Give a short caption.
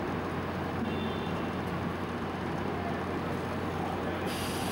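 Steady outdoor city background noise.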